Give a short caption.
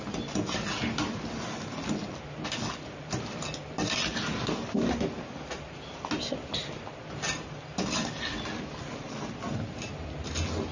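A metal spatula scraping and clinking against a steel kadai as fried fish pieces are stirred into hot spiced oil and masala for fish pickle, in irregular strokes.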